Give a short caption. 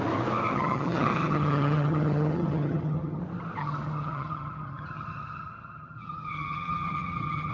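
Car tires squealing in long continuous screeches, a high steady squeal with the engine revving up and down beneath it. It swells and fades in repeated passes, dipping briefly several times between them.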